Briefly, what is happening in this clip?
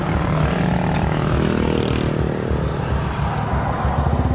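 Motorcycle engine of a sidecar tricycle running.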